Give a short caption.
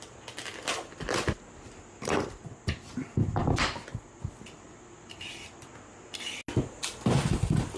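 Kitchen knife cutting vegetables on a wooden cutting board: irregular sharp cuts and knocks of the blade against the wood, a few of them heavier thuds.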